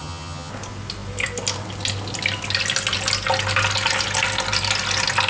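Water poured from a glass into a humidifier's plastic water tank, a trickling splash that builds from about a second in and stops near the end.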